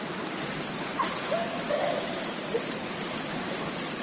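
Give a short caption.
Steady splashing and sloshing of water in an indoor swimming pool as a swimmer swims, with a few brief, faint voice-like sounds echoing in the hall.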